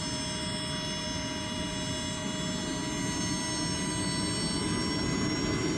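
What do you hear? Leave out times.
SWIWIN 300 RC micro turbine engine running with a steady whine of several high tones over a rushing noise.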